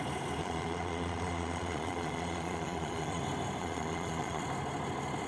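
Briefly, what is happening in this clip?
Diesel engine of a Freightliner heavy wrecker idling steadily.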